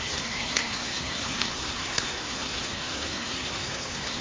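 Steady trickle of running water with a faint low hum, and a few light clicks as small plastic tubs are handled.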